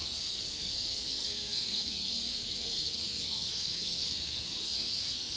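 Steady, high-pitched drone of insects calling in chorus, swelling slightly now and then.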